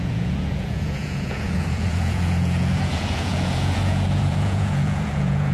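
A motor engine running, a low steady hum whose pitch shifts a little, over a wash of noise that swells about halfway through.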